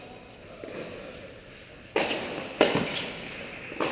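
Tennis ball struck by rackets and bouncing on the court during a rally, in a large indoor tennis hall: three sharp pops a little past halfway, again just after and near the end, the middle one the loudest, each ringing on in the hall's echo.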